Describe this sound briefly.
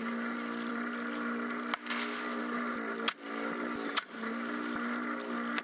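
Drive motor of a radio-controlled model landing craft running with a steady hum, heard from on board. It is broken by about five sharp, short bangs or knocks.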